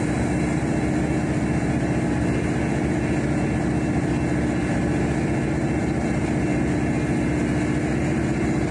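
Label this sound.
locomotive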